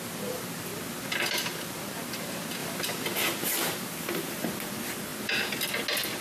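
Mostly quiet, with about eight faint, irregularly spaced clicks and taps of metal parts as the shock's lower bolts are lined up and fitted into the snow-bike track kit.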